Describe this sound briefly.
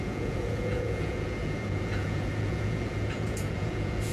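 Grab crane machinery running with a steady low drone and a thin steady whine while its grab hangs on its wire ropes over a bulk-cargo hold.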